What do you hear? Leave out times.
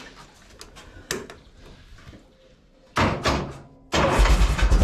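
Harley-Davidson Panhead V-twin motorcycle engine being started.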